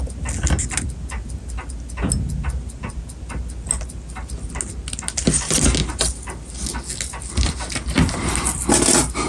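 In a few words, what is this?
ticking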